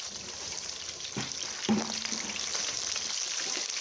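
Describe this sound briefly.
Whole snakehead fish sizzling steadily as they fry in hot oil in a wok.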